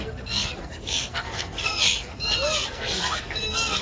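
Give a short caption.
A flock of black-headed gulls calling: many short, arched cries overlapping one another without a break.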